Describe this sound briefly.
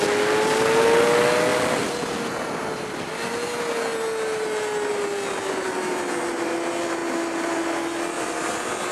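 Sport bike's engine heard from onboard at speed.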